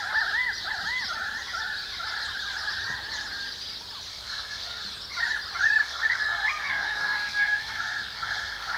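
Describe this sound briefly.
Currawongs and sparrows calling, many quick overlapping chirps rising and falling without a break.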